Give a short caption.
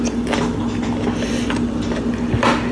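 Food being chewed close to the microphone, with a few sharp, crisp bites and clicks scattered through.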